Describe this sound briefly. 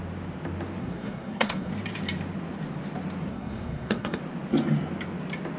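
Scattered light clicks and ticks of small metal pop-up drain parts being handled and fitted together in gloved hands.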